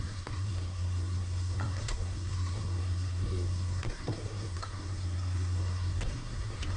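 A steady low hum, with several short clicks and taps from Pokémon trading cards being handled, the clearest around one and a half, three and a half and five and a half seconds in.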